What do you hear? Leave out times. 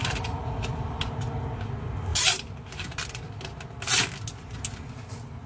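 Hands working among cables and fittings in a battery compartment: scattered clicks, rustles and scrapes over a low steady hum.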